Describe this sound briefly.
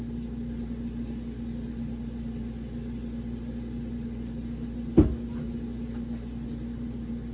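Steady low hum of a kitchen appliance motor.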